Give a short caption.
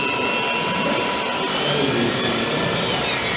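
Whine of the small 12 V electric gear motors of a 3D-printed RC excavator, gliding up and down in pitch as they drive the arm and bucket actuators while it digs.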